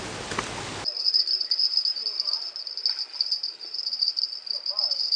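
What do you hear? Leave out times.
Insects trilling steadily in the riverside trees, a high, shrill, slightly pulsing buzz.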